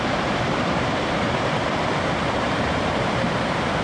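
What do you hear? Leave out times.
A fast creek rushing and splashing over rocks in small white-water cascades, a steady rush of water.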